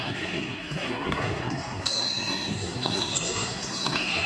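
A basketball being dribbled on the gym court, with many short high squeaks from sneakers on the floor and players' voices calling out.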